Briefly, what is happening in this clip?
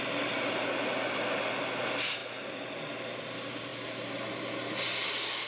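Cutting torch hissing steadily as it cuts the head off a seized leaf-spring bolt.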